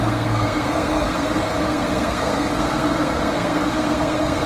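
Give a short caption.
Steady machine hum over a constant hiss of background noise.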